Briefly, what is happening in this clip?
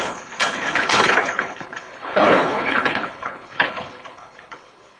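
Irregular knocks and clatters.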